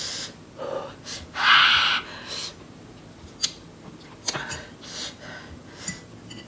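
Two loud hissing breaths in the first two seconds, a reaction to the burn of very spicy noodles, followed by small clicks of a metal fork against a glass bowl as she keeps eating.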